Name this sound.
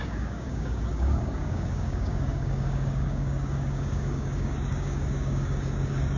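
boat engine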